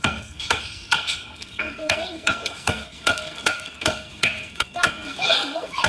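Repeated sharp chops of a hatchet-type blade biting down the side of an upright pine log as it is hewn into a spoon blank, about two to three strokes a second, starting after a short pause.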